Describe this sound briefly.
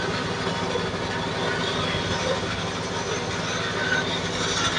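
Feed milling machine running steadily, a continuous mechanical hum with even low tones and a rushing noise on top.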